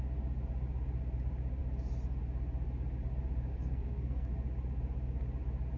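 Steady low hum of a Range Rover Sport SVR's supercharged V8 idling, heard from inside the cabin.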